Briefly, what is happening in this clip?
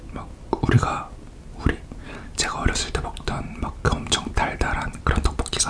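Close-miked chewing of fried rice cakes (tteok), with many short wet mouth clicks, and whispering between bites.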